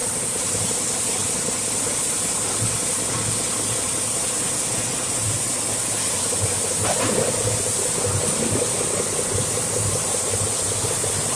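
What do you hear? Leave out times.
Caterpillar 3306 10.5-litre turbocharged six-cylinder diesel engine running steadily on a test stand, a low rumble with a steady high hiss over it.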